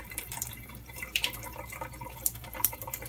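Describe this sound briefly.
Water trickling and dripping into a sink, with irregular small splashes over a steady low hum.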